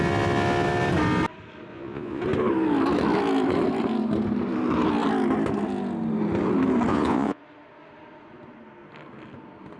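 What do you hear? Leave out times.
Onboard sound of a Lamborghini Huracán Super Trofeo's V10 accelerating hard at full throttle, its pitch climbing through each gear and dropping at two upshifts.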